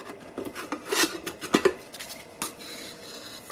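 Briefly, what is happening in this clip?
Hand tools and small metal parts being handled on a bench.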